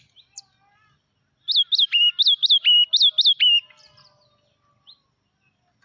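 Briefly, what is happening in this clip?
A yellow-cheeked tit singing.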